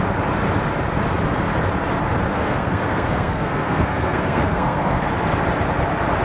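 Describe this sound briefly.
Steady road and engine noise inside the cab of a 2014 Ford Econoline E-250 van cruising at highway speed.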